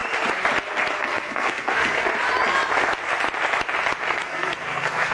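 Audience applauding: many hands clapping steadily.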